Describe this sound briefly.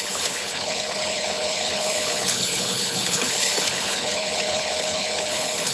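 3D-printed paper folding machine running, its Arduino-controlled DC motors turning plastic gears and rubber-covered folding rollers with a steady whir and scattered sharp clicks.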